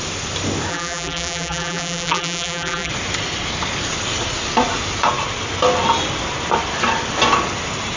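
Food sizzling in a hot pan while a metal spoon stirs it, scraping and knocking against the pan several times in the second half, some strikes leaving a short metallic ring.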